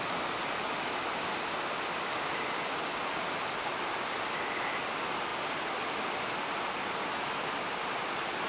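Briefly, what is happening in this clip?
Shallow, clear stream running over a gravel and pebble bed: a steady rush of flowing water.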